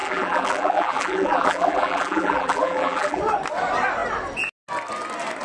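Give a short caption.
Large crowd of Japanese festival mikoshi bearers shouting together.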